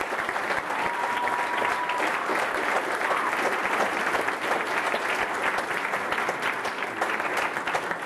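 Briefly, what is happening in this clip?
Crowd applauding steadily, many hands clapping.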